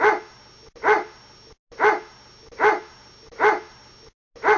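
A dog barking six times at an even pace, single barks a little under a second apart.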